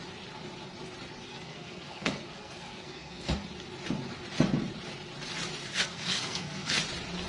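Scattered knocks and rustling as a black plastic bag is pulled about around an old metal oven on a tiled floor, over a steady low hum. The knocks and rustling grow busier in the second half.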